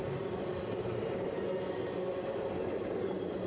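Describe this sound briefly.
CSX freight train's container well cars rolling past close by: a loud, steady rumble of steel wheels on rail.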